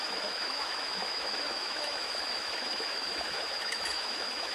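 Shallow rocky stream running over stones: a steady rush of flowing water, with a steady high-pitched tone above it.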